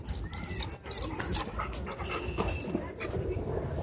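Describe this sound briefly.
Several dogs playing together at close range, with short, irregular dog sounds and scuffling.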